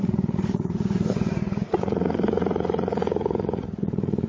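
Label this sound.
cheetah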